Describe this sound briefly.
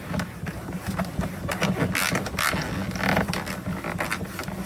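Hands pressing and rubbing on the clear acrylic door of a Mini Misti stamping platform, with faint scattered taps and clicks and soft rubbing noises, as a rubber stamp is pressed onto thick mixed media paper.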